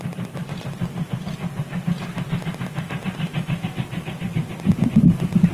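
Distant steam locomotive hauling a passenger train, its exhaust chuffing in a rapid, even beat. About four and a half seconds in there is one louder thump.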